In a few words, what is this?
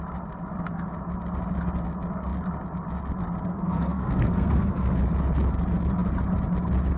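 vehicle interior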